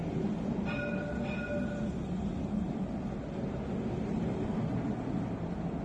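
A tram running along the platform, a steady low rumble. About a second in, a brief tone sounds twice.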